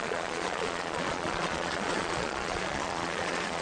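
Sea water washing steadily against the shoreline rocks, an even rushing noise.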